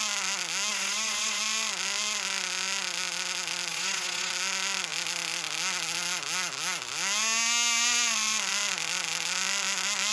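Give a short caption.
0.1cc model diesel engine running at high speed with a high-pitched buzzing whine.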